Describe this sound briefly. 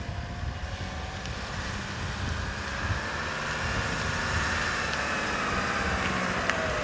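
A motor vehicle's engine and road rumble.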